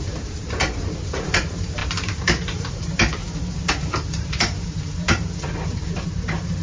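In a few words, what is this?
knife chopping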